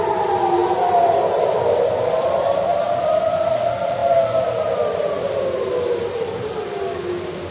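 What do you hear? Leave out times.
Civil-defence air-raid sirens wailing, several at once and out of step, each slowly rising and falling in pitch: a rocket-attack warning.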